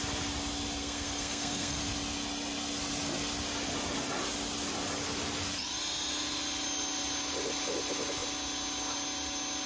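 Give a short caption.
Ryobi pressure washer running steadily, its motor drone over the hiss of the water jet spraying onto a car.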